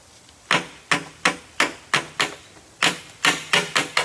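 A rigid plastic top loader holding a sleeved trading card is tapped on a countertop about eleven times in two quick runs of sharp knocks, settling the card down into the holder.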